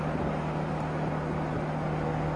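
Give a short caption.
Steady low drone of the Color Line Superspeed 2 ferry's engines as the ship passes close by, over a broad rush of wind and water.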